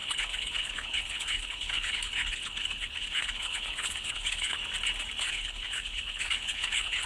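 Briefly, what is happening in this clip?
Highland streaked tenrecs running in plastic exercise wheels.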